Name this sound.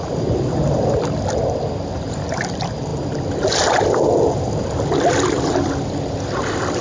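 waves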